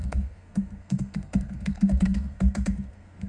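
Typing on a computer keyboard: a quick, irregular run of key clicks with a low thud under each keystroke, as a line of code is entered.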